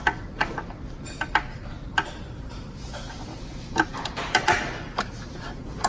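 Small screwdriver, a T15 Torx, turning out a screw in a bike trainer's plastic cover: irregular light clicks and ticks as the bit turns and is regripped in the screw head, the loudest a little under four and a half seconds in.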